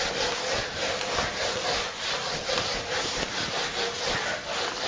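Handheld whiteboard eraser rubbing back and forth across a whiteboard: faint, repeated wiping strokes.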